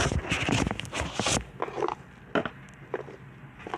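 Handling noise from a camera being moved and set by hand: a loud rustling rub for about a second and a half, then a few light knocks.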